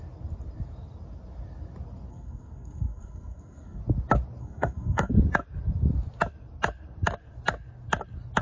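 A wooden baton strikes the spine of a Schrade Old Timer 169OT fixed-blade knife, driving the blade into a log to cut a V-notch. About halfway in comes a run of about a dozen sharp knocks, a little over two a second, after quieter handling of the knife and wood.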